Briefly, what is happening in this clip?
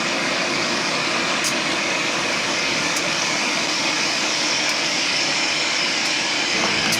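Pere Marquette 1225, a 2-8-4 Berkshire steam locomotive, hissing steadily as steam vents, with no exhaust beat.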